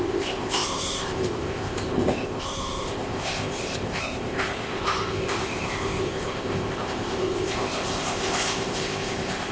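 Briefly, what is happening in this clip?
Workshop floor noise where televisions are taken apart by hand at benches: a steady machine hum with scattered clicks and knocks from the work.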